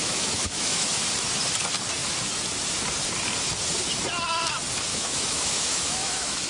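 Loud, steady rush of surging sea water, mixed with wind buffeting the microphone, with a sharp click about half a second in.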